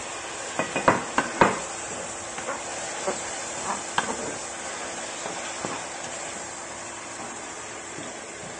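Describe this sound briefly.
Diced tomatoes frying in hot oil and butter with chopped green peppers.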